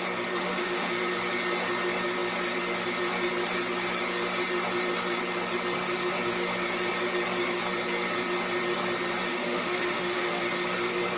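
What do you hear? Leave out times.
Hanabishi stand mixer running steadily at raised speed, its balloon whisk whipping egg whites and sugar into meringue.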